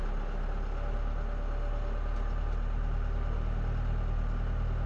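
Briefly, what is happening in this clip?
Branson 7845c tractor's diesel engine running steadily, heard from inside the closed cab while the front loader carries a heavy hot tub.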